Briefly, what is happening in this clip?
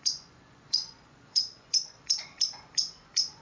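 Fischer's lovebirds calling: a quick run of sharp chirps.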